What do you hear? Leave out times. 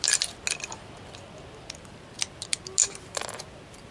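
Irregular clicks, taps and light metal clinks of a 1/4-inch driver and other hand tools working on the manifold bolts and fittings of a gas pool heater.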